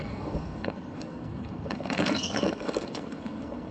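Low, steady riding noise of a bike rolling along a paved road, with wind on the microphone, and a short louder burst of sound about two seconds in.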